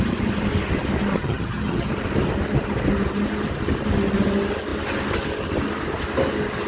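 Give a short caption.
Concrete pump truck running steadily with a constant engine hum while pumping concrete.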